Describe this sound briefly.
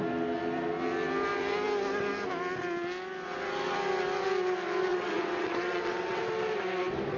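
Superbike racing motorcycle engines at high revs as bikes run past, the engine note rising and falling in pitch with throttle and gear changes.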